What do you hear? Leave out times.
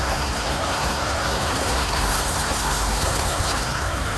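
Water trickling and splashing steadily down a small tiered garden cascade fountain.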